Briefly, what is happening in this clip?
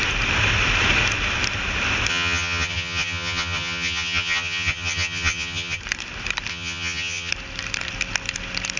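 Yamaha street bike riding at highway speed.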